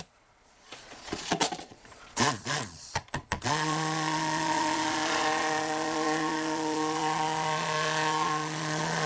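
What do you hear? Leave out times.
Handheld stick blender motor running steadily at one speed, mixing lye solution into soap-making oils to emulsify the batter.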